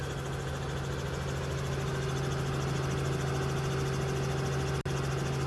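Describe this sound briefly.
Helicopter engine and rotor drone heard from inside the cabin in flight: a steady low hum with a constant tone, unchanging throughout.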